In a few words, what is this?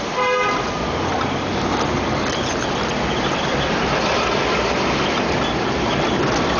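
car horn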